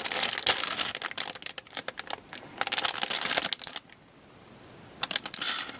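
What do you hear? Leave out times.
Clear plastic bags around plastic model-kit sprues crinkling and crackling in irregular bursts as they are handled, with short pauses between handlings.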